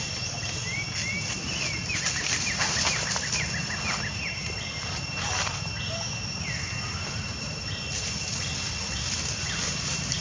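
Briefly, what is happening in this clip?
Forest ambience: a steady high-pitched insect drone.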